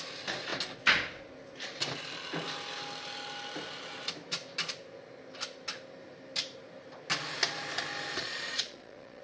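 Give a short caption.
StorageTek SL48 tape library robot moving its hand along the rails and handling an LTO-3 tape cartridge.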